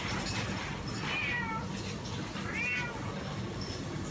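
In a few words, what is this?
cat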